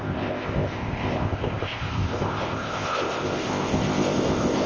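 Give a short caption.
Jet engine noise from a Nepal Airlines Airbus A330 airliner passing low overhead on final approach with its landing gear down.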